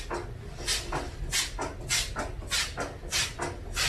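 Hand-pumped trigger spray bottle squirting a Dawn-and-vinegar cleaner onto a glass shower door: a quick series of short hissing sprays, the stronger ones about every half second.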